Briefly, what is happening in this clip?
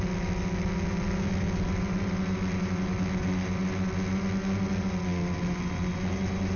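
Quadcopter's electric motors and propellers running with a loud, steady hum, heard up close from the drone's onboard camera as it descends.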